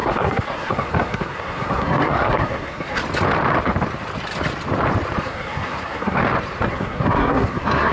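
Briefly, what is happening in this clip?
Wind buffeting the microphone at the open window of a moving vehicle, with the vehicle's road noise underneath.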